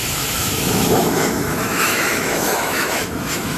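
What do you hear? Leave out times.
Handheld car-drying blower running, a loud steady rush of air over a low motor hum, blowing water off wet car paint.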